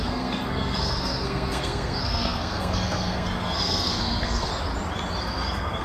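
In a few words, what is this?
birds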